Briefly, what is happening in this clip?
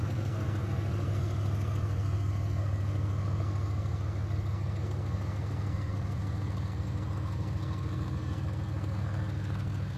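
GE WDG4G (ES43ACmi) locomotive's turbocharged four-stroke V-12 GEVO diesel engine chugging steadily as it hauls a tanker train, with a deep, even firing pulse.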